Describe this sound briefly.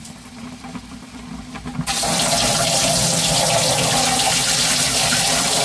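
Ramen broth boiling in a glass saucepan on a radiant electric cooktop.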